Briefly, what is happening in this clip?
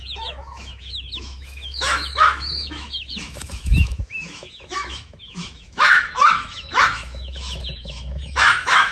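Baby chicks peeping in short, high, falling cheeps, between repeated loud bursts of rapid, sharp yapping calls from another animal.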